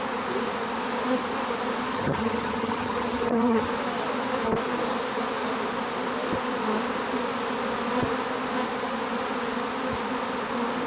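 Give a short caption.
A large swarm of honeybees buzzing in a steady drone as it settles into a wooden hive box.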